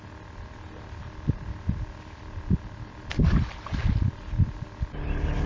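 A released fish splashing into shallow water about three seconds in, the loudest sound here, among a few soft low thumps of wind on the microphone. A steadier wind rush takes over near the end.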